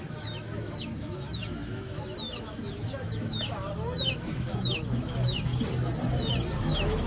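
Caged poultry peeping: a steady run of short, high-pitched, falling chirps, about two a second, over a murmur of crowd voices.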